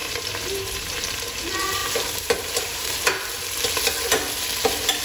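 Onions, green chillies and freshly added mint and coriander leaves sizzling in hot oil and ghee, stirred with a spatula that scrapes and clicks against the pan every so often.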